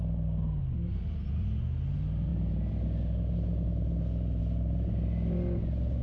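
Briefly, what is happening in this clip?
Vehicle engine running steadily under load while towing a stuck pickup through soft sand on a recovery strap.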